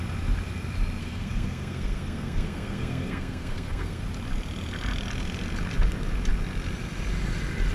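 ATV engine idling steadily, a low rumble, with a few light knocks.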